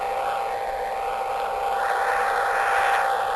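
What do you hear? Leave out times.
Radio receiver hiss presented as Jupiter's radio emission.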